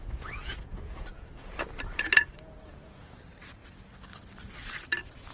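Handling noise of a travel fishing rod being unpacked from its fabric bag: rustling, light knocks and clicks, a short metallic clink a little over two seconds in, and a longer rustle of the bag near the end.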